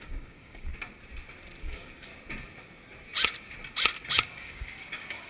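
Footsteps of a file of players walking along a cell-block gallery, with kit and gear rattling. About halfway through, a quick cluster of four sharp clicks or snaps.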